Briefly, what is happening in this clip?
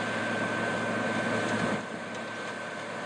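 New Holland CR8090 twin-rotor combine harvester running under load while cutting wheat, its diesel engine and threshing machinery making a steady drone with a thin steady whine on top. It grows steadily louder as the machine comes closer.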